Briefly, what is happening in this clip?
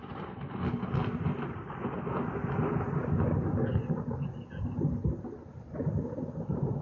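A close thunderclap.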